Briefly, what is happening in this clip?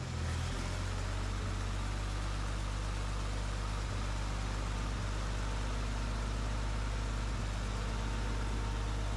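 Minneapolis Moline G900's six-cylinder LP-gas engine running just after starting.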